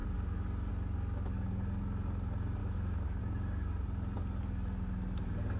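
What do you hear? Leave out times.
ATV engine running steadily under way, a low even drone that holds its pitch.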